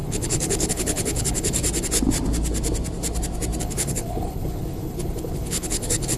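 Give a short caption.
Light grey school colored pencil shading on 180 g layout paper: a faint, rapid scratching of short back-and-forth strokes.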